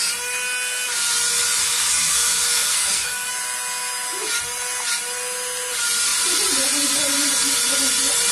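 Suction fan and drive motors of a Cruzer Speed Fury RC wall-climbing toy car running on the ceiling: a faint, steady electric whine with an airy hiss that swells and fades a few times as the car is driven.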